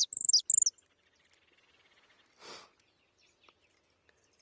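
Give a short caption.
Young caged jilguero (finch) singing.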